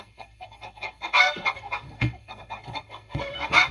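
Chickens calling in a henhouse: a few short calls about one and a half seconds in, and louder ones near the end, with a soft knock a little after two seconds in.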